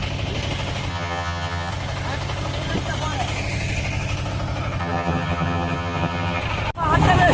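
A small river boat's engine running steadily, a low even hum with a fast regular pulse.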